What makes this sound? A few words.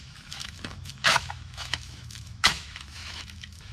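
shovel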